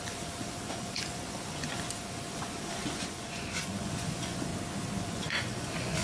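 Sparse light taps and clicks from pressing a cookie cutter through rolled mathri dough and handling the cut pieces, with one sharper click about five seconds in, over a faint steady hum.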